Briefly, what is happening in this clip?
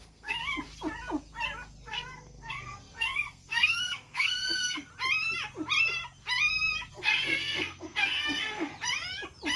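Newborn puppies crying.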